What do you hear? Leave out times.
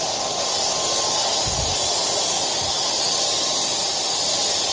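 Hair dryer running steadily: an even rush of blown air with a faint steady whine, and a few brief low thuds here and there.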